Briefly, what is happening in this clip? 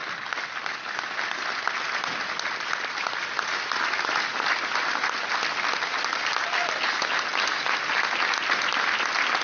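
Large audience applauding.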